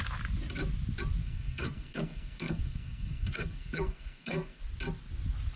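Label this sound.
clicks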